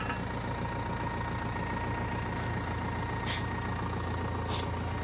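Tractor engine idling steadily, with two brief clicks about three and four and a half seconds in.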